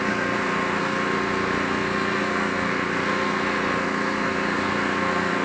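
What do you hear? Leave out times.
Gas-engine pressure washer running at a steady, unchanging pitch while its wand sprays water onto the wooden deck boards.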